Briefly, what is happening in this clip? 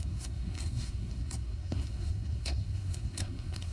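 Crunchy, bead-filled slime being kneaded by hand on a hard surface: scattered small crackles and pops all through, over a low steady hum.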